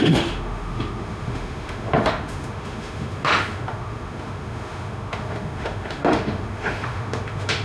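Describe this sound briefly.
Plastic mandoline slicer in use.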